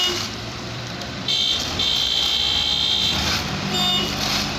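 A vehicle horn honking in several blasts, short ones with one long blast in the middle, over the low running of a diesel dump truck's engine.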